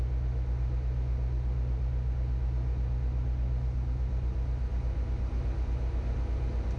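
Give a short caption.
Tadano 180G-5 crane's diesel engine running steadily, heard from inside the operator's cab as a loud, deep drone with a steady hum above it.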